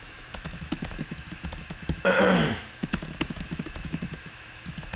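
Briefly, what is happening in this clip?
Computer keyboard typing in irregular bursts of clicks over a faint steady high hum.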